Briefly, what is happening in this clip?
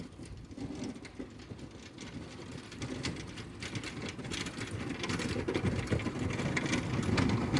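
Full-size pickup truck driving past on a snow-packed road: its engine running while the tyres crunch and crackle over the packed snow.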